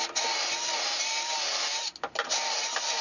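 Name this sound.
drill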